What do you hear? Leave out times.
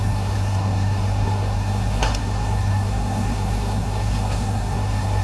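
The Alstor 834 forwarder's 3-cylinder diesel engine runs steadily while its hydraulic crane works, the engine note shifting slightly under changing load several times. A few sharp cracks of branches in the grapple stand out over it.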